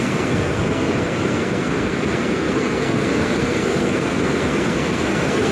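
Steady rushing noise of wind buffeting the microphone, mixed with surf breaking on the beach. No drone motor is heard.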